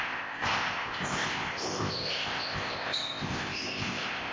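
Basketball game play on an indoor court: the ball bouncing and several short, high squeaks of sneakers on the floor over steady, echoing hall noise.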